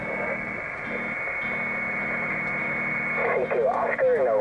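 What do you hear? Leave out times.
Amateur HF radio receiver audio: a distorted, narrow-band voice transmission heard through the radio.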